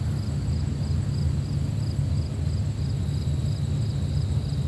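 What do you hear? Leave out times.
A boat engine runs with a steady low hum as the boat moves across the river.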